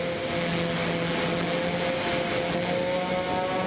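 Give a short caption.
Quadcopter electric motors and propellers droning in flight, heard from the camera mounted on the frame.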